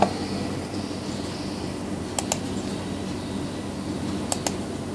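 Sharp clicks: one just after the start, then two quick pairs of clicks about two seconds apart, over a faint steady hum.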